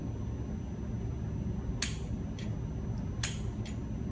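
Nitrous solenoid clicking as the ECU switches the nitrous on once throttle position passes 80%: three sharp clicks about a second and a half apart, each followed by a fainter click about half a second later. A steady low hum runs underneath.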